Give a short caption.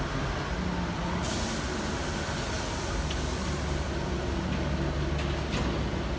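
Steady low engine rumble of urban street traffic.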